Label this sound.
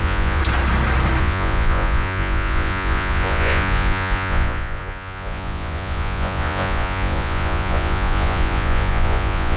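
truck engine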